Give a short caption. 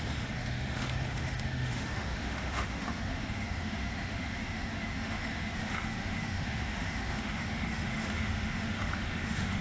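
A 2020 Jeep Wrangler Sport S idling steadily, with scattered crunching footsteps in wet slush and snow.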